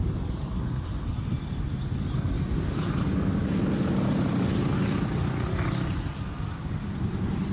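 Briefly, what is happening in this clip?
Diesel engines of American heavy trucks running as the trucks drive past, the engine note shifting up and down.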